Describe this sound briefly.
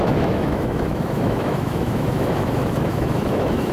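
Wind rushing over the microphone with the steady rumble of a moving vehicle underneath.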